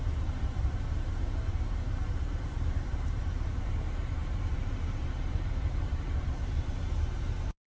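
Steady low rumble of a car's engine and road noise heard from inside the cabin through a phone microphone; it cuts off suddenly near the end.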